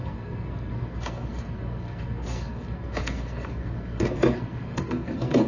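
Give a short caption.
Clicks, knocks and clatter of cans, plastic bottles and pouches being set into a refrigerator's door shelves and moved around its plastic compartments.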